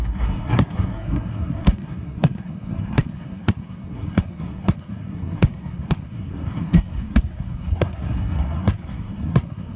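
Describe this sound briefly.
Aerial firework shells bursting in a display.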